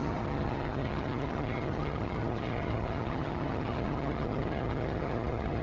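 Can-Am Ryker 900 three-wheeler under way at road speed: a steady drone of its three-cylinder engine mixed with wind and road rumble, level throughout.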